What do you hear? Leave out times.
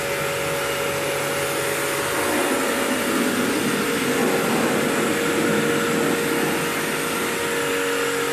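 Pressure washer running steadily, a motor-and-pump hum under the hiss of the water jet spraying a car's bodywork.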